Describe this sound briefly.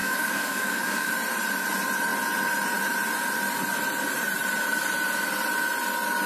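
Thread rolling machine for threaded rods running steadily: a constant machine hum with a high whine and a hissing noise.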